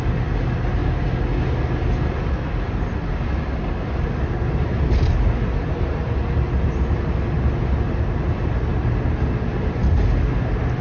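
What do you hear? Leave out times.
Steady road and engine noise of a car driving along a highway, heard from the car.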